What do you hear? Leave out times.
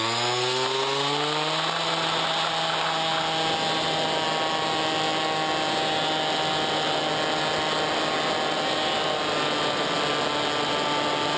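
Bixler 3 RC plane's brushless electric motor and pusher propeller, heard from a GoPro mounted on the plane.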